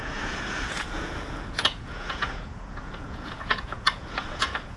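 A dozen or so light, irregular clicks and taps of small metal parts being handled as the rear axle and its axle block are fitted through a motorcycle swingarm.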